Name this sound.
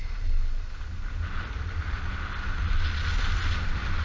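snowboard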